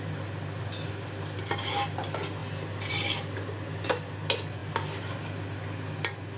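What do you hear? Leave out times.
Perforated steel skimmer ladle stirring yogurt into a sizzling masala in a metal pot, with irregular scrapes and clinks of the ladle against the pot, over a steady low hum.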